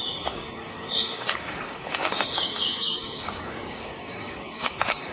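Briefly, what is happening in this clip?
Small birds chirping and singing in woodland, in short scattered phrases, over a faint steady high insect-like hiss. A few sharp clicks sound through it.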